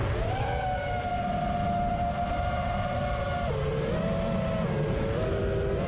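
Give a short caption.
5-inch FPV quadcopter's four T-Motor Velox V2 2306 brushless motors and propellers whining, pitch rising and falling with throttle.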